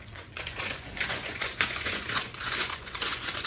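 Crinkly plastic packaging of a spare GoPro battery crackling and rustling in the hands as it is worked open, a dense irregular run of small crackles that grows louder near the end.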